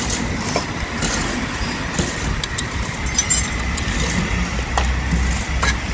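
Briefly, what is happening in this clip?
Small metal clicks and clinks as a fire-sprinkler valve tamper switch is handled and worked with a screwdriver.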